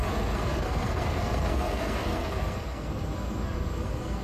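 Idling engines of parked emergency vehicles, a steady low rumble that eases slightly about three seconds in.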